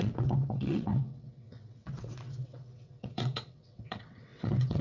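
Light clicks and knocks of a pistol and a small metal tool being handled: a quick run of clicks at the start, a few single clicks later, and more near the end.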